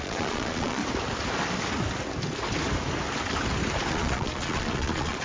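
Wind blowing across the microphone: a steady rushing with an uneven low rumble.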